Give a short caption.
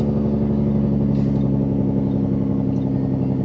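Semi-truck's diesel engine droning steadily, heard from inside the cab while driving.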